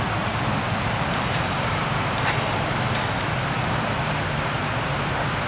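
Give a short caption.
Forest insects droning steadily.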